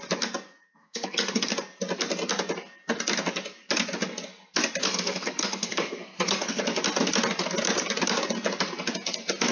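Typing on a computer keyboard: rapid runs of keystroke clicks broken by short pauses.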